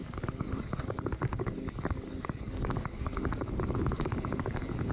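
Full-suspension Dartmoor Blackbird mountain bike riding down a rough trail: a rapid, irregular clatter of tyres hitting rocks and roots, the chain slapping, and the bike rattling over a low wind rumble.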